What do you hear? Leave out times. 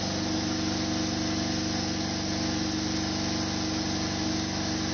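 Air compressor built from an FSO 1.6 car engine, driven by a 7.5 kW electric motor at about 1450 rpm, running steadily.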